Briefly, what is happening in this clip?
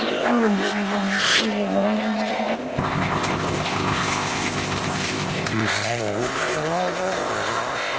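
Small front-wheel-drive rally cars, among them a Peugeot 208 Rally4, driven hard along a tarmac and cobbled stage. The engine note climbs through the gears and drops at each shift.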